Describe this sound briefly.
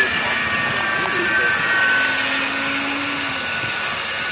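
Several small electric RC model airplanes flying overhead, their motors and ducted fans whining, with the pitch of each gliding slowly up and down as the planes circle and change throttle.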